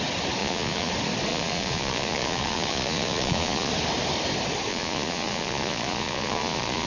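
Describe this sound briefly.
Steady rush of flowing river water, an even hiss.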